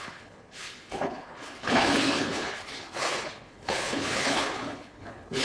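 Trowel scraping and stirring tile adhesive in a bucket: several rasping strokes, under a second each, the last the loudest.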